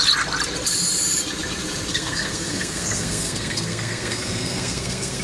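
Water sloshing and splashing as hands work over a radiator core held under water in a leak-test tank, with a hiss during the first second and a half. The radiator is under air pressure, and bubbles rising from the core mark a leak.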